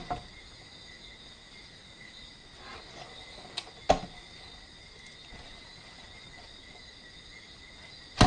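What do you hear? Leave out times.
Scattered knocks and clacks as the opened inverter's metal case is handled and turned around on the bench, about eight in all.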